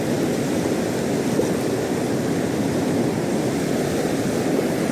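River water rushing steadily over rocks and shallows, with one small knock about one and a half seconds in.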